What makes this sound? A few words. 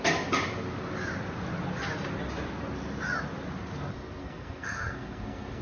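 crow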